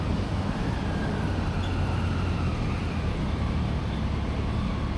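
Steady low rumble of engines and street traffic, with a faint wailing tone that slides down in pitch a second or two in.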